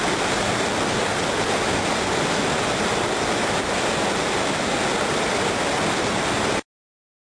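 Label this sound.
flowing water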